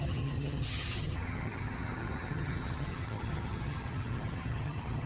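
Urban street traffic noise: a fluctuating low rumble of passing vehicles, with a short burst of hiss about a second in.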